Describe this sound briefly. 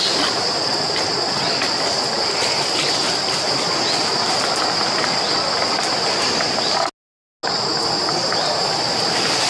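Steady high-pitched drone of insects.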